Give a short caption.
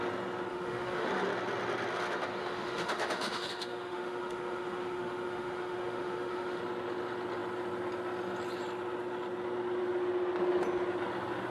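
Metal lathe running with a steady hum while a twist drill held in the tailstock chuck bores into the spinning metal workpiece.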